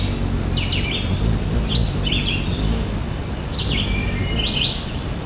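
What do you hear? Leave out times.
Birds chirping.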